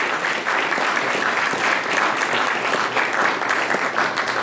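Audience applauding to welcome a lecturer: dense, steady clapping that dies away near the end.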